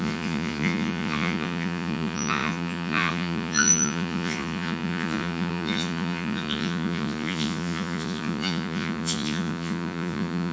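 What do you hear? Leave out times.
Eating at a table: a fork clinking now and then on a plate, with soft wet mouth and food sounds, over a steady low hum.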